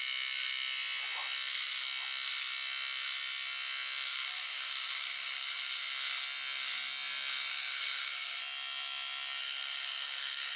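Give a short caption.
Silvercrest SMT 3 A1 battery precision trimmer running steadily with a high-pitched buzz, its sideburn-trimming head cutting hair on the back of a hand.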